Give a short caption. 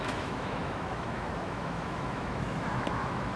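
Steady outdoor street ambience.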